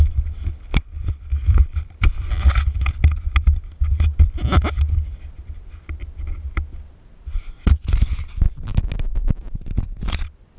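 Footsteps crunching on gravel, with scrapes and clicks of handling and a steady low rumble on the microphone. No engine is running.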